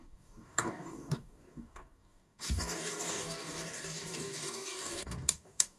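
Water running from a galley sink tap into a metal kettle for about two and a half seconds, then a few sharp clicks and knocks near the end.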